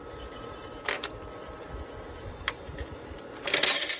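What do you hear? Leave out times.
Frigidaire countertop ice maker running its ice-harvest cycle: a small motor hums steadily as the ice tray tips.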